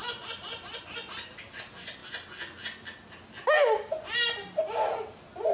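Baby laughing hard in a quick run of short laughs, then letting out one loud, high squeal of laughter about halfway through, followed by a few more laughs.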